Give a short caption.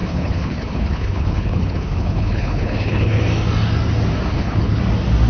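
Road traffic with a low wind rumble on the microphone.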